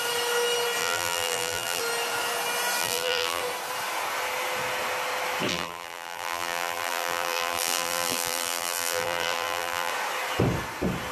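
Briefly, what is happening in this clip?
A small electric motor running steadily with a high whine and a hiss, and a few knocks from the work.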